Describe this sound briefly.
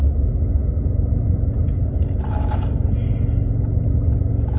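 Steady low rumble of a car cabin.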